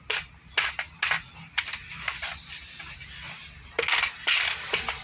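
Hard plastic organizer parts clicking and knocking as they are fitted together into a two-tier rack. It is a string of sharp, irregular clicks, with a louder cluster about four seconds in.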